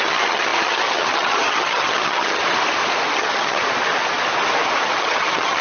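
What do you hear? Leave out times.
Stream water running steadily over stones, a constant even rush.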